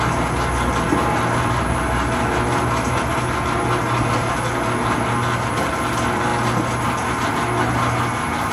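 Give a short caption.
Commercial planetary stand mixer running steadily, its motor and gearbox giving a constant hum.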